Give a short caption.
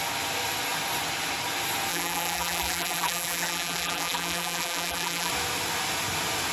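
Sawmill band saw cutting lengthwise through a rotten johar log: a steady hiss of the blade in the wood over the running machine.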